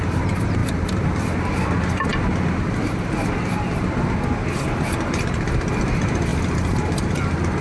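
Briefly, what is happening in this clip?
Steady background din of a busy market, with indistinct voices and a few light clicks scattered through it.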